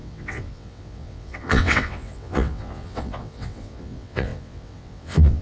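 Clicks and knocks of the front cab door of a Bobcat T590 compact track loader being unlatched and swung open, and of someone climbing in over the bucket, with a sharp thump about five seconds in. The engine is not running.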